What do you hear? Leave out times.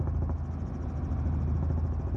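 Helicopter in flight heard from inside the cabin: the engine and rotor running in a loud, steady drone with a fast pulsing beat.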